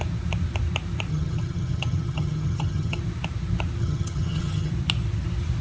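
Apple Pencil tip tapping on an iPad's glass screen while writing, an irregular run of small clicks a few times a second, with one louder click near the end.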